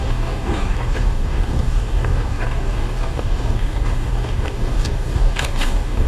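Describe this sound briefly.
Close-miked chewing, with scattered wet mouth clicks, over a steady low hum.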